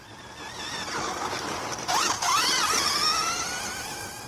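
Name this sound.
RC car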